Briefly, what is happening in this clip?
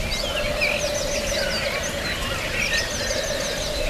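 Forest ambience of many small birds chirping and singing continuously over a steady low drone.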